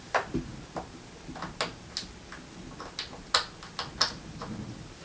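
An HDMI cable's plug handled against a soundbar's rear panel and pushed into its HDMI port, making a series of small, irregular plastic clicks and taps.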